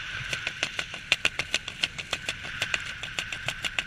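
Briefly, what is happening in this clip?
Wind rushing past the camera during canopy flight, with a fast, irregular rattling flutter and a steady whine throughout.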